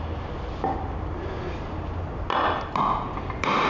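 Three knocks of a hammer on a wooden block held over a motorcycle steering stem clamped in a vise, driving the new tapered-roller lower steering-head bearing down onto the stem; a faint click about half a second in.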